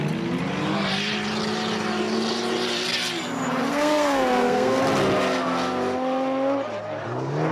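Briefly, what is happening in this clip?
Drift cars' engines revving up and down again and again as they slide, with tires squealing.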